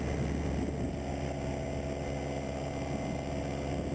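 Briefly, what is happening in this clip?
Paramotor engine running at a steady throttle.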